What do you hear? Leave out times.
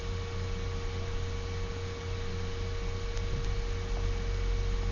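Steady electrical hum with a constant higher tone over faint hiss: background noise of a webcam microphone.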